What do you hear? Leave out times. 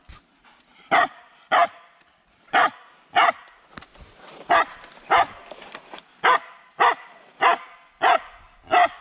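Small dog barking sharply over and over, about a dozen barks at an even pace, into a hollow among a tree's roots where some animal is living.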